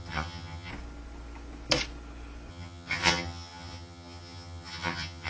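A cat's paws tapping and knocking on a wooden cat-tower board and against a metal bolt standing on it: a few light clicks, with a sharper knock about three seconds in.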